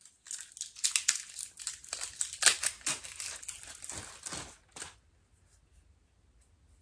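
A small cardboard blush box and its packaging being handled and opened: a run of crinkling, scratchy rustles that stops about four and a half seconds in.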